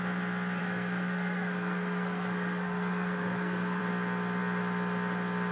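Whirlpool Duet front-loading washer's drain pump humming steadily as it tries to drain. The water is barely getting out because the drain pump is clogged.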